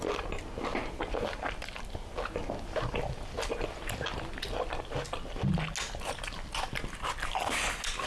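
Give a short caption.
Close-miked chewing and biting of grilled beef, bell pepper and onion skewers and spaghetti, with many small irregular crunches and wet mouth clicks.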